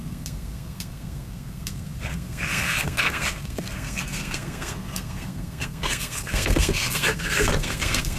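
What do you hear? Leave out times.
Hands handling fragrance boxes and packaging close to the microphone: light scratching and rustling with scattered small clicks and taps.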